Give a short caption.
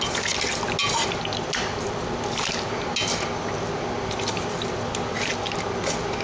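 Wooden chopsticks stirring and tossing sauce-coated chunks of pork belly, fish and fried tofu in a stainless steel pot, with irregular clicks, taps and scrapes against the pot's sides.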